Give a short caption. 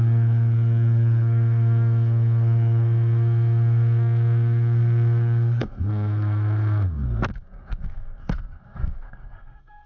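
RC airplane's motor and propeller running at a steady loud drone, heard from a camera on the plane.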